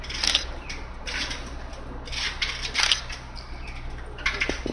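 Camera shutters clicking in short bursts, a few times over several seconds, over a steady low hum.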